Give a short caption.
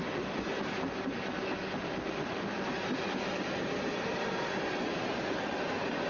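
Freight train tank cars rolling past, with a steady rumble and the clatter of steel wheels over the rail joints.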